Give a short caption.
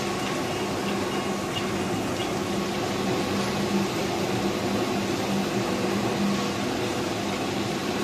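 Tyre buffing machine running steadily, its rasp grinding rubber off a spinning 12.00-24 truck tyre, with a steady hum and a higher tone under the grinding noise.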